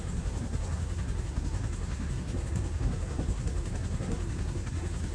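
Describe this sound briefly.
Passenger boat's engine running steadily, heard from on board: a loud, fast, even low throb with no change in speed.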